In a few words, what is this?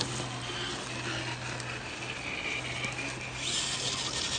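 RC car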